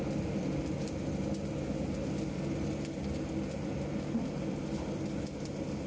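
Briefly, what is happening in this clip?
Handheld butane blowtorch flame burning steadily with a rushing hiss and low rumble as it sears the skin of a raw chicken.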